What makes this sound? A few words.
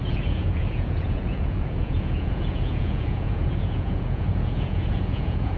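ship engine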